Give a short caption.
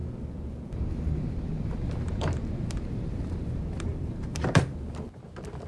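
Rolling suitcase's wheels rumbling low and steadily across a hard floor, with a few knocks.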